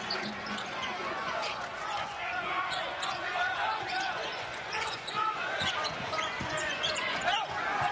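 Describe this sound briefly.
Basketball being dribbled on a hardwood court during live play, mixed with voices and steady crowd noise.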